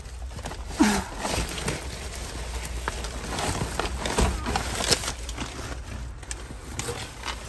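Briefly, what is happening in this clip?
Plastic trash bags, paper and cardboard rustling and crinkling as a dumpster's contents are rummaged through by hand, with scattered small clicks and knocks.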